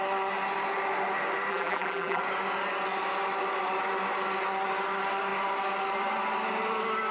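Several Rotax Senior karts' 125 cc two-stroke engines running at race speed around the circuit, their overlapping engine tones making a steady drone.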